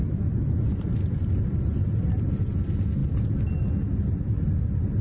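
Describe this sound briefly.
Steady, loud deep rumble of jet engines and rushing air heard inside an airliner cabin during the climb-out, with a faint steady whine above it.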